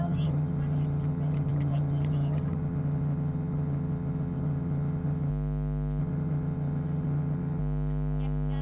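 Loud, steady electrical hum with many evenly spaced overtones, unchanging throughout; faint traces of a voice show through it only briefly.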